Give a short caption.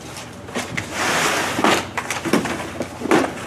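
Long cardboard shipping box being opened by hand: irregular knocks and scrapes of cardboard.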